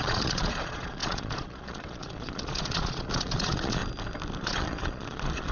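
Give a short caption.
Bicycle riding over a rough, rutted dirt track: tyres crunching on sand and the bike rattling with constant irregular crackles and clicks over the bumps.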